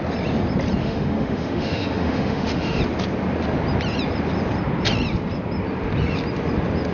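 Steady open-air background noise with a bird chirping in short bursts several times over it, and a single sharp click about five seconds in.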